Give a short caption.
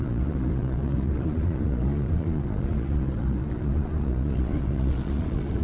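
Outdoor street ambience: a steady low rumble with no distinct events.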